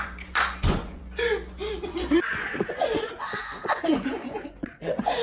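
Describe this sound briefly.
People laughing hard.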